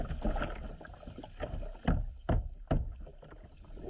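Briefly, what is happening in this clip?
Water splashing and churning around a capsized kayak, heard muffled from underwater, with bubbling and knocks of the paddle and hull as the upside-down kayaker sets up and works at a roll.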